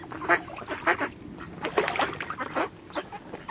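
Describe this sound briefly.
Mallard ducks quacking in a crowd, many short calls overlapping without a break.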